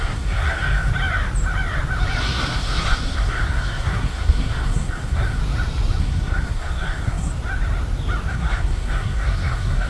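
Many crows cawing in a continuous overlapping chorus of short, repeated calls, over a steady low rumble.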